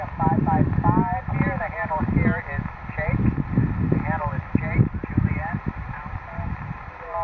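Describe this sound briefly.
A distant ham radio operator's voice received on single-sideband through a portable transceiver's speaker: thin, narrow-band speech that is not clear enough to make out the words, over a low rumble of background noise.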